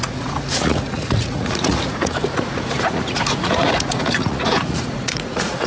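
Thin plastic bag crinkling and small snail shells clicking against each other as a hand handles them in the bag, in irregular short clicks and rustles.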